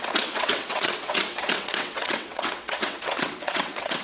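Two plastic bottles of water with rocks, sand and dirt inside being shaken hard together, in a rapid, even rhythm of sloshing, knocking shakes as the rocks tumble against each other.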